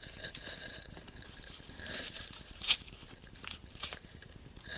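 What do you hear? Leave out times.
Metal change gears and nuts being handled on an Atlas lathe's banjo: scattered light clicks and knocks.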